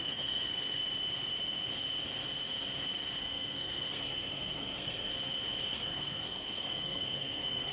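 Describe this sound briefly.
JF-17 Thunder's Klimov RD-93 turbofan running on the ground at idle: a loud, steady high-pitched whine.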